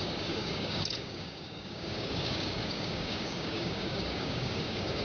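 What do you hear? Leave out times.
Inside a moving city bus: steady engine and road noise filling the cabin.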